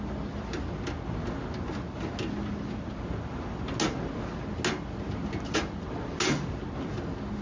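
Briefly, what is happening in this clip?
Scattered sharp clicks and knocks of a small screwdriver and hands on a steel PC case while working at the rear fan mount.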